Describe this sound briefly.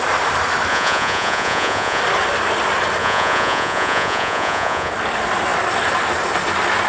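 Model railway locomotives, a Class 37 and a Deltic, running round the track: a steady running noise of their motors and wheels on the rails.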